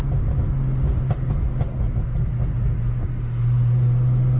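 BMW 335i's N54 inline-six, converted to a single turbo, running under light load as heard inside the cabin: a low, steady drone. There are two light clicks about one and a half seconds in, and the drone evens out and grows a little louder about three and a half seconds in.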